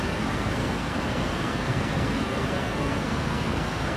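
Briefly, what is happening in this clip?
Steady urban road traffic noise.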